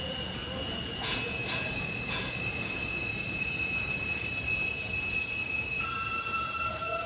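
An R160A subway train pulls into an underground station and slows, its wheels rumbling on the track under a steady high-pitched squeal. The squeal changes to a new set of tones about six seconds in, and a rising tone comes in as the train comes to a stop. A few sharp clicks sound along the way, the last and loudest near the end.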